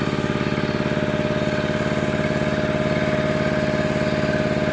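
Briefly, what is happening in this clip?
Winco Super Fire-Lite generator's Briggs & Stratton engine running steadily.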